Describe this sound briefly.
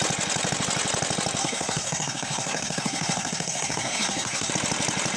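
Supercharged V8 with a polished belt-driven Roots-type blower running at a steady idle, with a deep low rumble.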